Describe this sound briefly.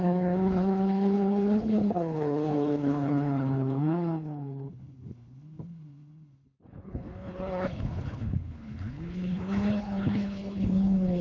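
VW Polo rally car's 1600cc engine driven hard on a gravel stage. The revs climb and fall repeatedly with gear changes and lifts off the throttle.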